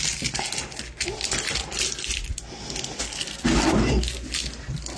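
Light clicks, taps and rustles of things being handled on a tabletop, with a duller knock about four seconds in.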